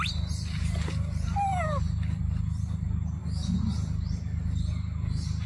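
Animal calls in forest: a whistled call sweeping sharply up in pitch at the start, then a falling call around two seconds in, with scattered high chirps over a steady low rumble.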